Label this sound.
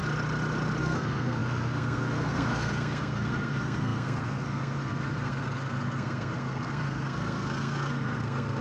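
vehicle engine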